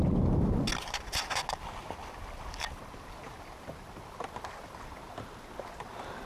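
Wind buffeting the microphone with a low rumble, cutting off abruptly about a second in. Then a quick run of sharp clicks and knocks from fishing gear handled in a kayak while a fish is played on a bent spinning rod, and one more click about a second later.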